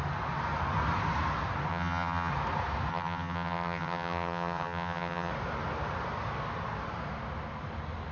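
Road traffic on the street below: a steady rush of tyres and engines that swells about half a second in and slowly eases off, as of a vehicle passing.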